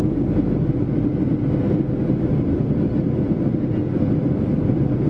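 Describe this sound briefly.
Steady cabin noise of a Boeing 737-800 in flight, heard from a seat over the wing: CFM56-7B engine and airflow noise with a steady hum running through it.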